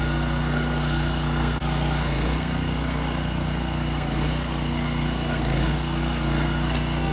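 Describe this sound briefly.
Small gas engine of a hydraulic log splitter running steadily.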